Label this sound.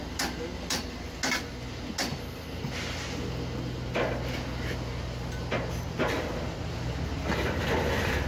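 knocking, trowel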